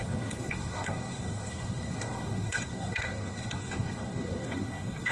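Sharp metal clicks and clinks from parts being handled inside the opened, oil-filled clutch housing of a Kawasaki Kaze R. There are a few light ticks in the first second, then louder clicks a little under three seconds in and a cluster near the end.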